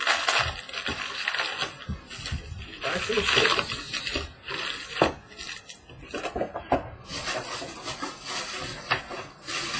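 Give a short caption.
Cardboard hobby box and foil-wrapped trading-card packs rustling and crinkling as the box is opened and its packs are pulled out and stacked, in about four bursts with light clicks between.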